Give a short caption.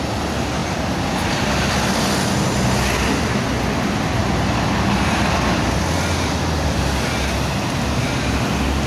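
Street traffic.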